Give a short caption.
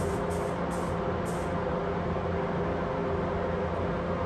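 Paint booth ventilation fan running: a steady mechanical drone with a constant hum.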